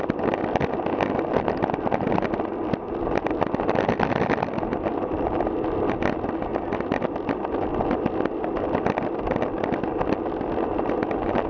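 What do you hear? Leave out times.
Steady road noise from a bicycle riding along: a continuous tyre hum with a light, constant rattle over it.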